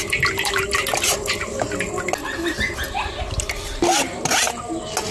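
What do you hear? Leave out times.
Herb-and-spice liquid dripping through a steel mesh sieve into a steel bowl while a metal spoon scrapes and presses the wet paste against the mesh, giving scattered drips, clinks and rubbing strokes.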